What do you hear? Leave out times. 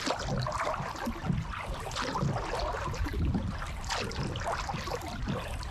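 Kayak paddle strokes through calm river water.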